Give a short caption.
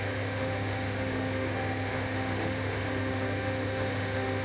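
An engine running steadily, with a hose spraying water.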